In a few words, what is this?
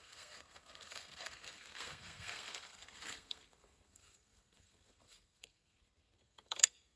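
rustling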